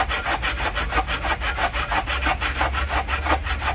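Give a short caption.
Hand saw cutting across a wooden plank in steady back-and-forth strokes.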